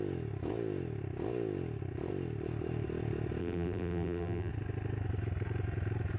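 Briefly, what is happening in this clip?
Pit bike engine running while being ridden.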